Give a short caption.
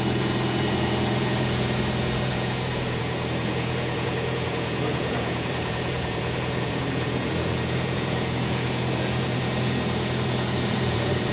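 Toyota four-cylinder VVT-i petrol engine idling steadily after being jump-started from a separate battery through jumper cables.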